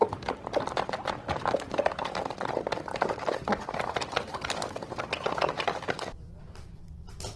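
Chickens pecking grain from metal trays, a dense patter of quick beak taps with a few clucks near the start. About six seconds in it changes to a few sharp knife chops on a wooden cutting board.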